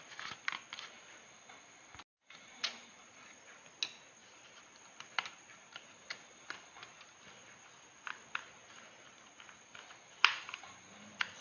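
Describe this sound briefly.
Sharp plastic clicks and taps from handling a holographic-style red dot sight.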